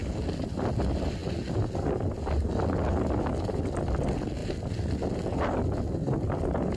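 Wind rumbling on the microphone of a moving bicycle, with tyres crunching over gravel and many small knocks and rattles from the bumps.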